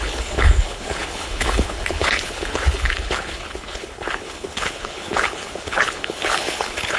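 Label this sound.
footsteps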